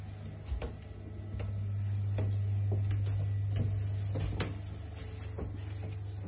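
Low steady hum, louder in the middle, under scattered soft knocks and clicks from someone walking with a handheld phone across carpet.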